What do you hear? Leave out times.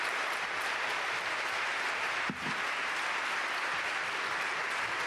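Audience applauding: many hands clapping, breaking out at once and holding steady.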